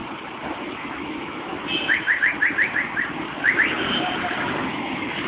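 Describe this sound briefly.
Street ambience: a steady wash of traffic noise.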